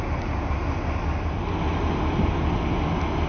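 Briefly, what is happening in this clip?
Diesel locomotive engine running steadily, a loud, even low hum.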